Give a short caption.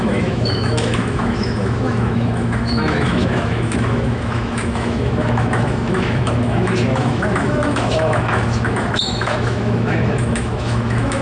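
Table tennis balls clicking off paddles and tables, irregular strikes from rallies at several tables at once, over a steady low hum.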